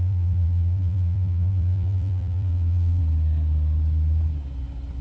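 Car's engine and road noise heard inside the cabin while driving: a steady low drone that eases off and drops in level near the end.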